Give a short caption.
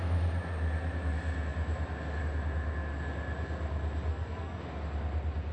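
Diesel-hauled freight train climbing a steep grade: streamliner diesel locomotives working under load with a deep pulsing drone, mixed with the rumble of box wagons rolling past.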